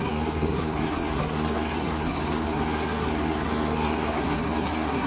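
Iseki combine harvester's engine running at a steady speed.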